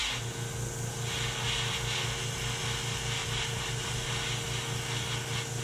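Airbrush spraying opaque black paint, a steady hiss that swells and eases as the trigger is worked, over a steady low machine hum that comes in about half a second in.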